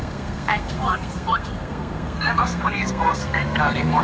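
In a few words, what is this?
radio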